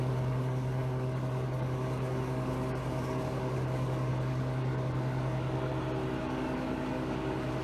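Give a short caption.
Ferris IS600Z zero-turn mower running steadily at working speed while collecting leaves with its Turbo Pro bagging system engaged. The engine hum stays even.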